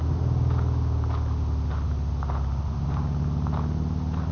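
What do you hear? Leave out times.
A vehicle engine running at low speed.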